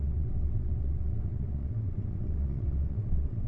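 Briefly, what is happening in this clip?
John Deere 2154D log loader's diesel engine running steadily, heard from inside the cab while the machine is being operated.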